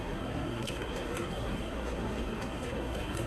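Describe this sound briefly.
Chewing of crunchy raw cucumber slices, with a few sharp clicks of a metal fork against the plate, over a steady hum.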